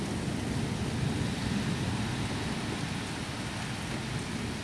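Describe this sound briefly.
Steady rain.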